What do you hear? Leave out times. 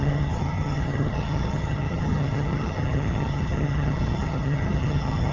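Steady car road and engine noise heard from inside the cabin while driving slowly.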